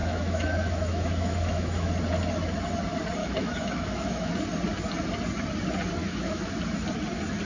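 Steady mechanical hum, with a deeper low drone under it that cuts out about three seconds in.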